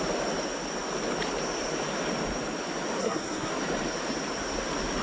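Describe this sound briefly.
Steady rush of a fast-flowing river.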